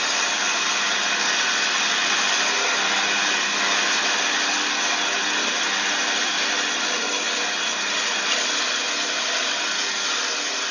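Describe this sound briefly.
Band saw running steadily as its blade cuts a curve through a thick glued-up softwood panel.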